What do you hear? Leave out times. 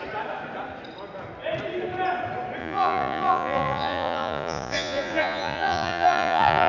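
Live basketball game on a hardwood gym floor: the ball bouncing, and players calling out and chattering throughout, echoing in the hall.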